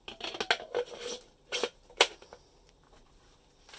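Handling clatter of an adjustable hole saw and its clear plastic dust cover: a string of light plastic and metal clicks and knocks, the sharpest about two seconds in.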